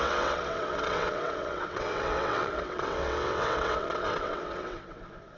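Two-stroke TKM kart engine of a Club100 kart running at low speed, its pitch wavering up and down as the kart slows. The sound fades away about four and a half seconds in.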